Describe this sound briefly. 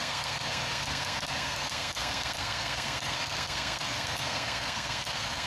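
Steady rain falling, with many sharp, irregular taps of individual drops striking a nearby surface.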